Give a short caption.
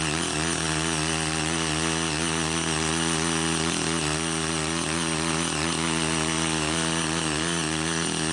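CY80 mini power tiller's small engine running steadily under load while its rotary tilling blades work dry paddy-field soil, its pitch wavering slightly.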